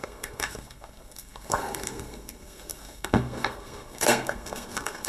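Cardboard and paper packaging of a watch band box being opened by hand: crinkling and tearing, with scattered small clicks and one sharp click about three quarters of the way through.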